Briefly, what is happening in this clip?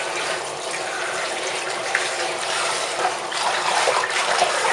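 Kitchen tap running in a steady spray onto sorrel leaves in a stainless-steel bowl.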